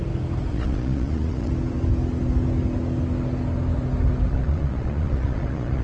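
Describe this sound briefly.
A car on the move: a steady engine hum over low, wavering road rumble.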